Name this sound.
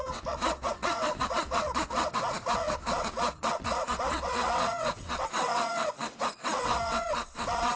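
squeeze toy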